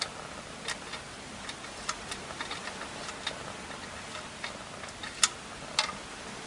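Cat eating out of a clear plastic slow-feeding tray, working the food out of its small cups with mouth and paw: irregular sharp clicks and taps on the plastic. There is a cluster of clicks at the start, the two loudest about five and a half seconds in, and a few more near the end.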